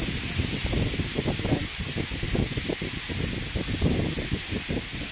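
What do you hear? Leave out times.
Waterfall rushing as a loud, steady hiss of falling water and spray.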